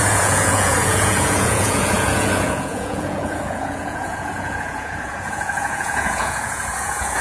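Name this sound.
dump truck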